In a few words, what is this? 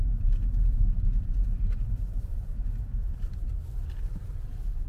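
car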